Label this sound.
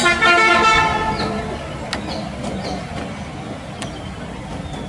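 vehicle horn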